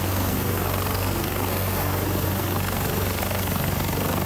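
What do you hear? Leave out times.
AgustaWestland AW189 search-and-rescue helicopter running on the ground with its rotor turning: a loud, steady low drone from the rotor and a thin, steady high whine from the turbines.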